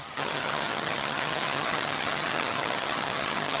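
Steady rush of a shallow, fast-flowing stream running over rocks and riffles.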